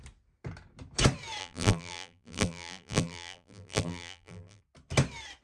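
Milwaukee Fuel cordless framing nailer firing 3-inch paper-tape framing nails into stacked 2x4 lumber, about seven sharp shots at uneven intervals, each followed by a short falling whine of the tool.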